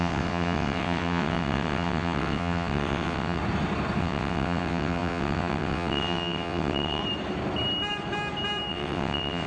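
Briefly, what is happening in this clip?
Fire engines' diesel engines running steadily as the appliances move off and drive past.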